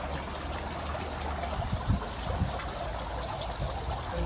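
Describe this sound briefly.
Steady trickling of water from a small rooftop plunge pool, its overflow running into the grated gutter at the pool's edge.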